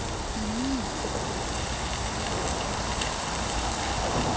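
Soju poured from a glass bottle into an open aluminium beer can, liquid running into the can near the end, over a steady outdoor hiss.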